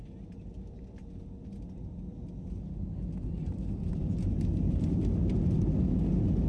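Jet engines of an Airbus A320-family airliner spooling up to takeoff thrust, heard inside the cabin: a low rumble that grows steadily louder over a few seconds and then holds, with small cabin rattles and clicks.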